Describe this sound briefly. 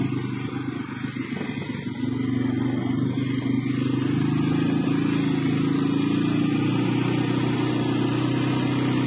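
CFMOTO CForce 600 ATV's single-cylinder engine running under throttle while riding, a loud, steady drone.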